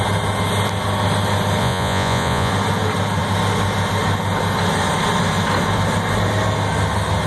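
Diesel engines of crawler excavators, the nearest a John Deere 470G, running steadily as they work, a continuous low drone.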